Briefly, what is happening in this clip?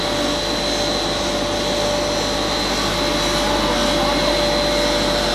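Puffed corn snack extrusion line running: a steady machine whir with a constant high-pitched whine through it, from the extruder and the motor-driven conveyor working together.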